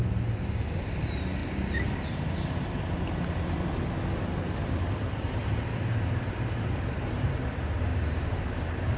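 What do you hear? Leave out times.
City street ambience: a steady low rumble of car traffic passing, swelling a little now and then, with a few faint high chirps.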